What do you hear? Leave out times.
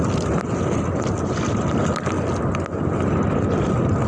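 Strong wind buffeting the microphone over choppy water, with paddle strokes splashing and waves slapping against an inflatable kayak.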